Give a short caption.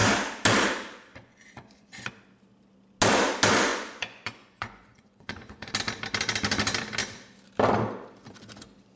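A hammer striking a steel pin punch to drive the rivets out of a corn knife's old wooden handle. The blows are sharp and metallic and come in groups.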